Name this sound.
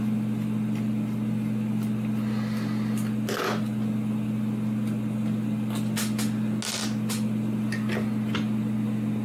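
projector housing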